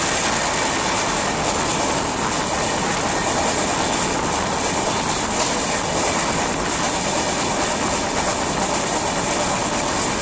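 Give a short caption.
Running noise of a passenger express train at speed, heard through an open coach window: a steady rumble of wheels on the rails with the clickety-clack of rail joints.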